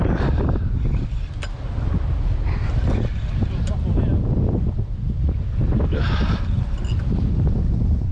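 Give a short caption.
Wind buffeting a camera microphone on a boat at sea, a steady low rumble with the wash of waves against the hull.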